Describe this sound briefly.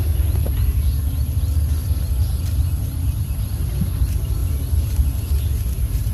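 Rural outdoor ambience: a constant high-pitched insect drone over a steady low rumble, with faint scattered ticks and rustles.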